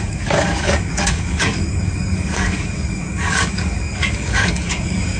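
Scattered light metallic clicks and taps, about ten spread unevenly over several seconds, from a spanner and hand working the clutch cable's nut and end fitting on a two-stroke three-wheeler engine, over a low steady hum.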